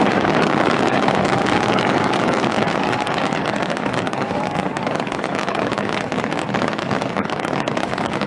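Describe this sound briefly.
Aerial fireworks display: a dense, unbroken run of bangs and crackling bursts, with crowd voices mixed in.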